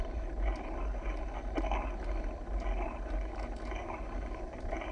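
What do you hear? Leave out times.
Mountain bike riding on asphalt, heard from a bike-mounted camera: steady tyre and drivetrain whirr with wind rumble on the microphone.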